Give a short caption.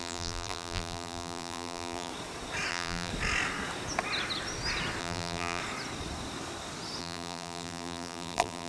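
Crows cawing in several runs of harsh calls, with small birds chirping high and thin throughout and a low rumble underneath.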